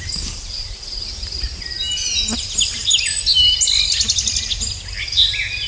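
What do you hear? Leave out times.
Wild birds calling and singing.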